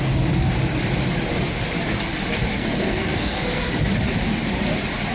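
A steady, even rushing hiss of outdoor background noise, with faint indistinct voices in the distance.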